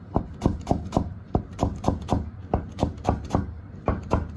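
Chinese cleaver slicing a cucumber on a round wooden chopping board: a steady run of sharp knocks, about three to four a second, with a couple of short breaks as the hand shifts.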